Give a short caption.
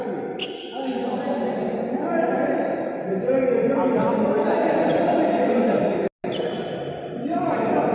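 Badminton rally in a large echoing indoor hall: rackets striking the shuttlecock and players' footsteps on the court, under steady voices of players and onlookers.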